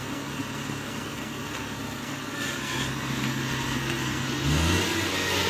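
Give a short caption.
Kubota DC68G Harvest King crawler combine harvester's diesel engine running as the machine moves off along the road.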